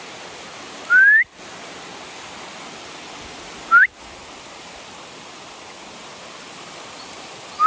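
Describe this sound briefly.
Shallow stream running over stones, a steady rush of water.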